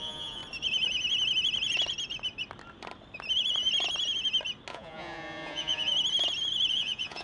Laysan albatross dancing ... Sand Island ... Midway Atoll ... calls and bill clapperings ... open Sony ECM 959 one point stereo mic to Sony Minidisk warm ... sunny blustery morning ...
27 December 1997, 10:15